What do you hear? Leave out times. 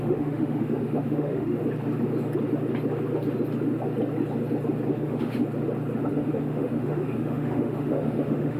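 Steady, low underwater ambience: an even, deep rumble of water noise that does not change.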